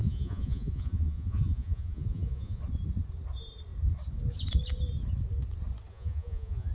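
Hoofbeats of a trotting horse on a soft chip-covered arena surface, under a loud, uneven low rumble. Birds chirp briefly in the middle.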